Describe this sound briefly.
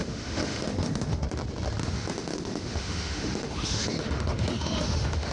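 Fireworks display.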